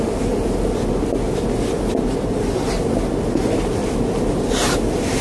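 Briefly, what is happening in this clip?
Steady low hum inside the cabin of a Lexus RX 450h stopped in traffic.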